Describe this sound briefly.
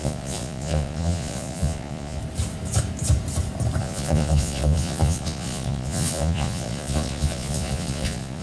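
A utensil stirring thick, lumpy wet cookie mixture in a stainless steel mixing bowl: faint, irregular knocks and scrapes against the bowl.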